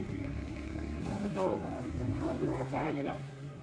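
A vehicle engine running steadily as a low hum under talking, clearer in the second half.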